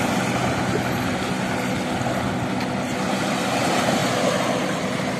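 Small waves washing onto a sandy, pebbly shore, with the steady drone of a boat engine underneath.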